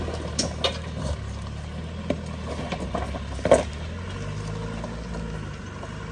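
Land Rover Discovery Tdi turbodiesel engine pulling at low speed up a rocky track, with stones cracking and knocking under the tyres; the loudest knock comes about three and a half seconds in. The engine fades a little near the end as the vehicle moves off.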